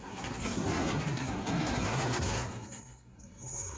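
Garage door coming down along its track, a steady rumbling rush that dies away about three seconds in, followed by a thin high squeal near the end.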